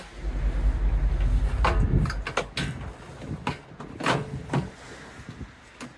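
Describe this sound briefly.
Clunks, knocks and clicks of a DeWalt DXV38S wet and dry vacuum's plastic parts being handled and fitted together.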